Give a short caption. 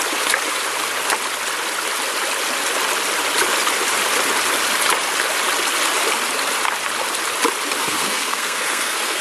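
Shallow stream running fast over rocks, a steady rushing and splashing. About a dozen short, sharp knocks and splashes stand out, made as stones are lifted and set down in the water.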